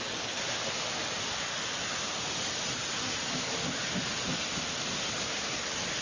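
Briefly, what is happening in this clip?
Four steam locomotives working hard together at the head of a train, heard from a carriage window: a steady, loud rush of exhaust and hissing steam with no separate beats standing out.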